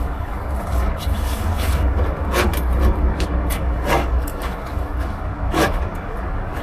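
A few scattered knocks and light rubbing as the front valance panel of a Rover P6 is tugged and worked against its mountings, with a steady low hum underneath.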